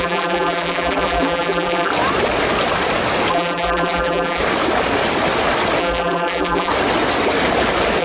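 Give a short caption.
Small brook babbling steadily, with a few brief louder splashes.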